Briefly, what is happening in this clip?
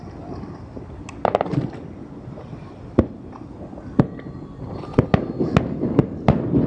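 Fireworks display.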